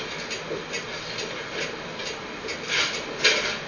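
Light clatter of dishes and utensils being handled at a kitchen counter: scattered small clicks, with a few louder ones about three seconds in.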